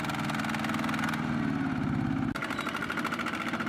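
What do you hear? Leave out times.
Two-wheel walking tractor's single-cylinder diesel engine running with an even, pulsing beat.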